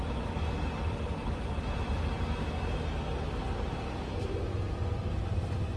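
Steady low rumble and hum of a powered-up, parked Airbus A350's systems heard in the cockpit, with no distinct events.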